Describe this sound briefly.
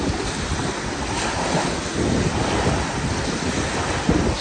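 Small wind-driven waves washing and breaking onto a sandy lake shore.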